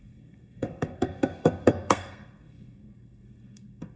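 A chicken egg tapped repeatedly against a wooden tabletop to crack its shell: about seven quick taps a second in, growing louder, the last the sharpest. A few more clicks follow near the end.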